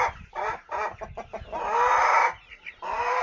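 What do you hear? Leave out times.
Roosters crowing.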